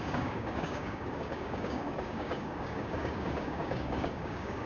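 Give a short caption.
A long freight train of open goods wagons rolling past close by: a steady noise of steel wheels running on the rails, without a break.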